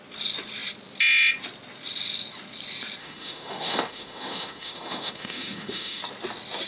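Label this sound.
servo motor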